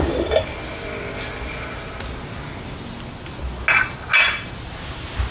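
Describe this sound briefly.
Spatula knocking and scraping against the rim of a metal cake pan while smoothing thick cheesecake filling.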